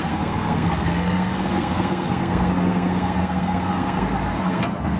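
Diesel engine of an eight-wheeled Renault dump truck running with a steady drone while its hydraulics tip the bed up to dump a load of dirt.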